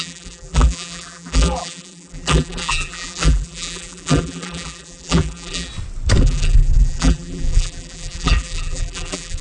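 A hoe chopping into soil: about ten strokes, roughly a second apart, stopping near the end.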